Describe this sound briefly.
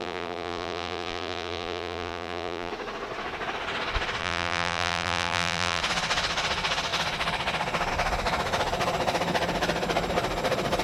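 Narrow-gauge steam train running past, its wheels and locomotive making a steady rumbling clatter.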